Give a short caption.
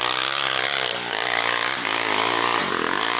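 Dirt bike engine running hard and revving, its pitch rising and falling repeatedly as the bike works up a rutted dirt climb.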